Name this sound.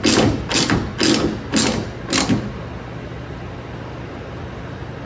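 ratchet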